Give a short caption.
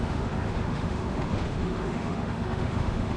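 Motorboat underway: the boat's motor runs steadily at trolling speed, with wind noise on the microphone.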